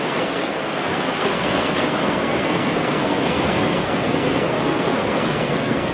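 Sea surf washing and breaking against a rocky shore: a steady rush of water.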